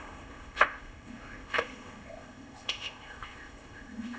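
Metal fork clicking and scraping against a plate while pork chops are turned and pressed in soy sauce marinade: three sharp clicks about a second apart, the first the loudest.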